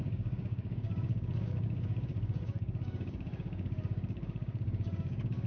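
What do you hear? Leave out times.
Motorized outrigger boat's engine running steadily, with a rapid, even pulse.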